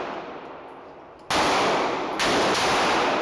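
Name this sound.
gunshot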